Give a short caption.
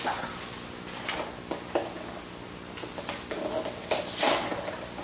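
Small cardboard blind boxes and their foil bags being torn open by hand: irregular crinkling, rustling and sharp crackles, busiest in two spells with a quieter stretch between.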